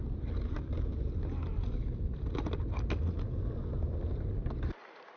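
Skateboard wheels rolling over stone paving with a steady low rumble. A cluster of sharp clicks comes around the middle as the wheels cross the joints, and the rumble cuts off about five seconds in.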